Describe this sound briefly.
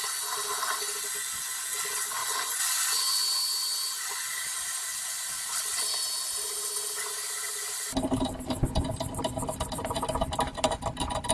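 Pillar drill running as it drills holes into a metal part: a steady hissing whir.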